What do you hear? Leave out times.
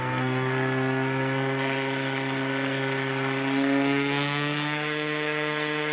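Portable fire pump's petrol engine running at high revs under load, pushing water through the attack hoses.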